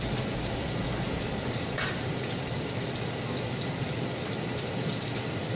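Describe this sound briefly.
Sliced mushrooms frying in bacon fat in a skillet: a steady sizzle.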